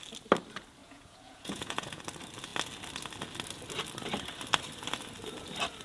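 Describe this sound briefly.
A few separate knocks and clicks of split firewood being handled.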